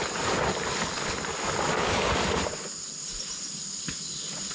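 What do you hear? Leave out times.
Large plastic tarp crinkling and rustling in repeated bursts as it is hauled and heaved over a frame, over a steady high insect drone.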